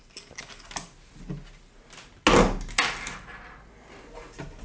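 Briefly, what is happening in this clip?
Handling noises on a workbench.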